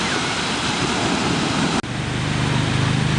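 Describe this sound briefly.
Ocean surf breaking on a beach, a steady rushing noise.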